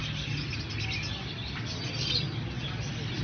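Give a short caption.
Caged lovebirds giving short, high chirps now and then over a steady low hum.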